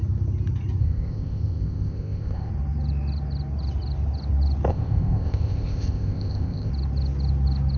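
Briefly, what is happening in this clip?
Crickets chirping in short repeated trills over a steady low rumble.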